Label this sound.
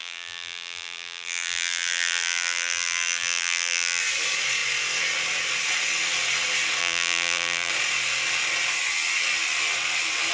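angle grinder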